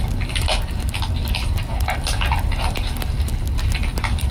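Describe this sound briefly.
Wood fire in a fireplace crackling: irregular sharp pops and snaps over a low steady rumble.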